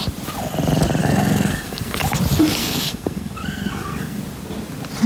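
Tabby kitten purring softly as it is stroked, with a few light rustling clicks from its handling. About five seconds in it gives one short, low meow that bends down in pitch.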